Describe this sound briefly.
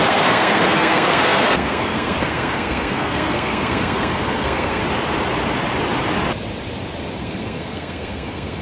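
Steady rushing hiss of water.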